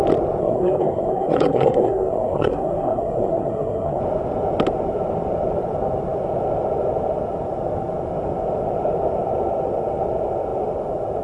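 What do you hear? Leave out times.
Steady wind rush and road noise from a road bike descending at speed, picked up by a handlebar-mounted camera, with a few sharp knocks from bumps in the road.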